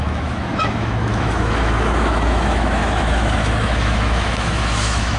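A motor vehicle's engine running with road noise, a steady low hum that grows louder about one and a half seconds in and eases slightly near the end.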